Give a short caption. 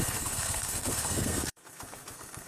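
Small motorcycle riding along a wet road.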